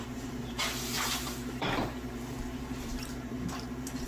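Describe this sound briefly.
Forks clinking and scraping on dinner plates while people eat.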